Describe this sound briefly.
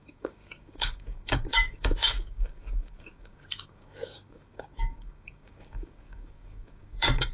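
Eating a seafood boil: wet chewing and crunching, with sharp cracks and clicks scattered through.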